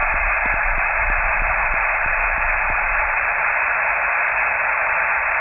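Shortwave transceiver receiving an open ham band in SSB: a steady, narrow hiss of band noise, cut off sharply above and below the voice range by the receive filter, with faint evenly spaced ticks.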